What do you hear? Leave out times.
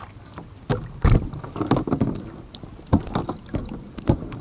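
Irregular knocks and thumps of gear being handled against a plastic fishing kayak, including a cooler being lifted and moved.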